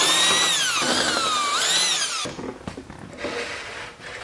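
Cordless power drill removing the bolts that hold the fixture-table top to its frame. The motor whine rises, dips, rises again and falls as the trigger is feathered, then cuts off abruptly about two seconds in. Faint taps and rubbing follow, from a metal level being set on the steel table top.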